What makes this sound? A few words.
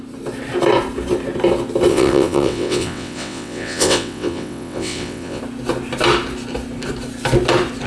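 metal case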